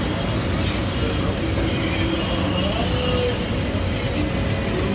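Steady low rumble of street traffic, with faint, brief voices in the background.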